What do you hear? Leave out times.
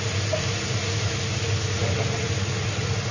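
Food sizzling in oil in a stainless steel sauté pan, with a few light spoon ticks, over a steady low mechanical hum.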